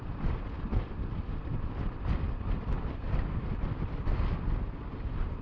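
Wind buffeting the microphone of a Honda Transalp 700 motorcycle on the move, a steady low rush with short gusts, road and engine noise underneath.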